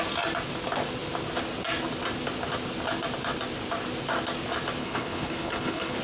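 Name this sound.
handling noise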